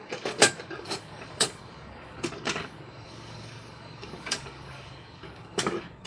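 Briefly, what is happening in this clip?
Sheet-metal lid being worked onto a metal enclosure box.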